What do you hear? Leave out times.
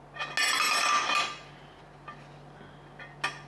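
Thin steel rods clinking and rattling against each other.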